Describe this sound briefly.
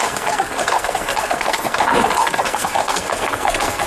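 Hooves of several ridden horses clip-clopping as they cross a stone bridge and move on: a quick, irregular clatter of hoofbeats.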